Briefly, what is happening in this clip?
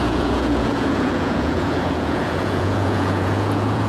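Outdoor background rumble of a distant engine passing.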